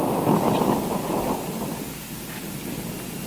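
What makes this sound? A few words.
wind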